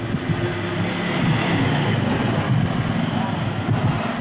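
Road vehicle passing, a steady noise that swells and fades, with one sharp click near the end.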